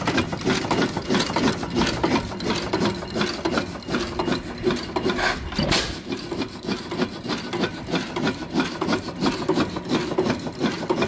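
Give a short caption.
12 hp Witte hit-and-miss engine running: a steady fast clatter of valve gear and spinning flywheels.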